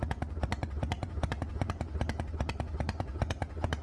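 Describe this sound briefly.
Harley-Davidson Night Train's Evolution V-twin idling steadily through its chrome dual exhaust.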